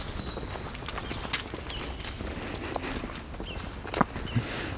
La Hulpe, Belgique - Dead leaves
Walking in a huge carpet of dead leave, in a marvellous forest.